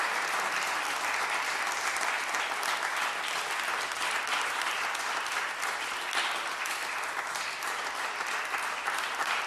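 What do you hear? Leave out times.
Audience applauding steadily.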